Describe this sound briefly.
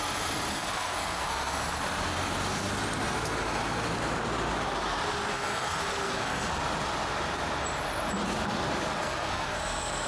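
City transit buses moving through an intersection: steady engine and road noise from a bus turning and pulling past.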